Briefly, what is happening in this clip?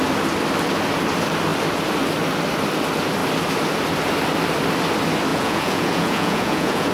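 Very heavy rain falling on corrugated roofs, with runoff pouring off the roof edges: a steady, even hiss that holds at one level throughout.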